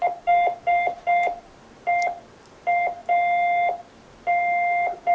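Morse code beacon from an SA818-based VHF fox-hunt transmitter, heard through a receiver's speaker: one mid-pitched tone keyed on and off in short and long beeps, sending the beacon text and call sign.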